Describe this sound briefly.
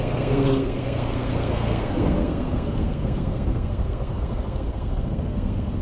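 KTM 690 SMC R single-cylinder supermoto engine running under way at city speed, with wind rushing over the microphone.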